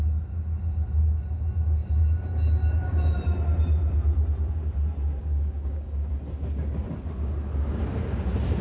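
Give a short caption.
Diesel freight locomotives approaching and passing with a heavy deep engine rumble and a whine rising in pitch.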